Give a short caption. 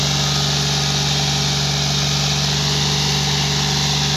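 John Deere 5039D's three-cylinder diesel engine running steadily under load, pulling a disc harrow through dry soil.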